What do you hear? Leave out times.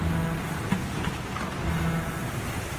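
Packaging-line machinery running, including conveyors and a checkweigher.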